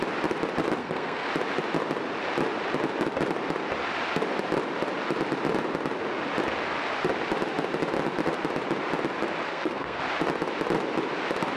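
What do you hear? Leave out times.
Aerial fireworks display.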